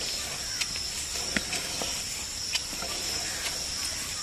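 Milk squirting into a pail as a cow is milked by hand, in short spurts about once a second. A steady high insect drone runs underneath.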